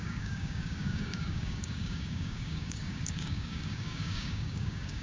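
Small charcoal fire under fish on stick skewers, with a few faint crackles from the embers over a low steady rumble. A brief high chirp sounds at the very start.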